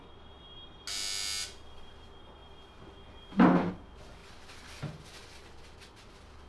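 Electric doorbell buzzing once for just under a second, about a second in, followed about two and a half seconds later by a short, louder sound.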